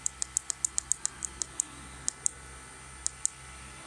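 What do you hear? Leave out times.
Key presses on the keypad of a Videojet inkjet coding printer.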